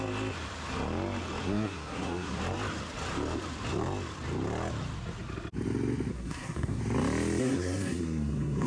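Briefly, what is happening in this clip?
Can-Am Outlander 800 ATV's V-twin engine revving hard in repeated rising and falling swells as it churns through a mud hole.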